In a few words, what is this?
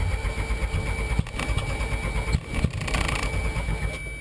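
engine starter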